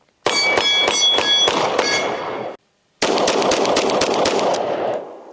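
Pistol fired in two quick strings of rapid shots, the first with a metallic ringing running through it, the second fading out at the end.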